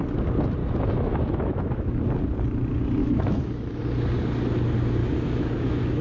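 Four-wheeler (ATV) engine running steadily while riding at speed, with wind rushing over the microphone and tyre noise on the road; the engine's hum gets a little stronger about three and a half seconds in.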